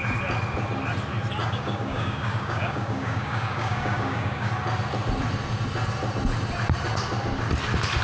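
Ice hockey arena at a faceoff: crowd murmur over a low steady hum, then a sharp crack of stick and puck about six and a half seconds in as the puck is dropped, followed by scattered clacks of sticks, puck and skates on the ice.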